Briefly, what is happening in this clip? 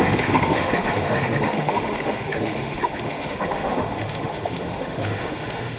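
Underwater bubbling and rushing of a scuba diver's exhaled breath from the regulator.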